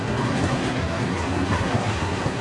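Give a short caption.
CN freight cars (tank cars, gondolas and covered hoppers) rolling steadily past, wheels clacking over the rail joints.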